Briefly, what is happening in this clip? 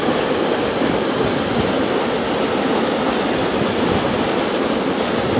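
Freight train of tank wagons rolling past, a steady rumble of wheels on rails with occasional sharp knocks.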